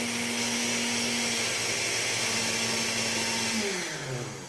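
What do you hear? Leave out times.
Oster Core 16-speed blender's motor base running steadily at speed 7 with no jar fitted, a loud even whine.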